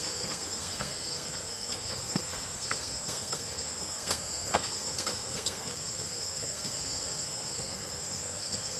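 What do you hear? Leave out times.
A steady high-pitched insect chorus, such as crickets, trills without a break. A few faint knocks or taps are heard.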